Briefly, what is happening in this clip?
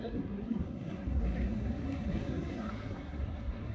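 Steady low rumble of wind and surf by the sea.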